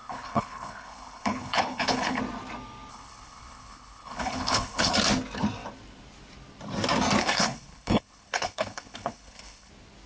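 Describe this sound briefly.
VHS deck mechanism of an LG DVC5930 DVD/VHS combo whirring and clunking through an eject cycle. Three bursts of mechanical clatter come from the tape mechanism and the cassette flap.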